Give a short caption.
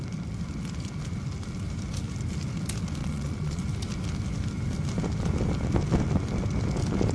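A large fire burning: a low, noisy rumble with scattered crackles that slowly grows louder.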